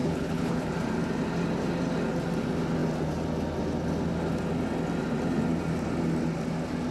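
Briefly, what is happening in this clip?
John Deere 445 garden tractor running steadily under load, with the mower deck cutting wet, tall grass; an even, unbroken engine drone.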